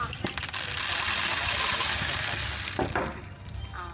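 Small hard objects clinking and rattling together for about two seconds, with a few sharp clicks at the start and two louder clicks about three seconds in.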